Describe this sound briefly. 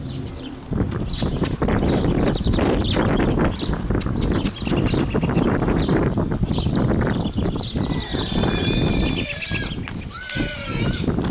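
Hoofbeats of a Nokota horse walking under saddle on a dirt pen floor, with birds chirping.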